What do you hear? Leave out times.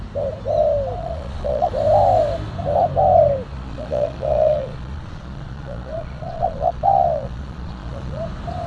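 Spotted doves cooing.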